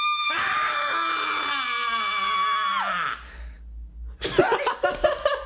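A woman and a man scream together for about three seconds, hers high and held steady, his lower and sliding down in pitch; they cut off, and after a short pause laughter breaks out.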